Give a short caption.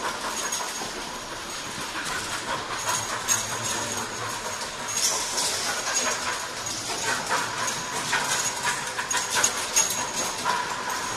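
English springer spaniel search dog panting rapidly while it works, a fast, uneven run of short breaths.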